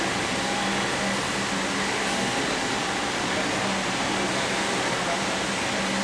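Steady machine-shop noise: an even rush with a low hum underneath that wavers on and off.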